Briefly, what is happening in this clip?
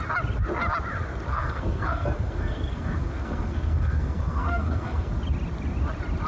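Waterfowl calling.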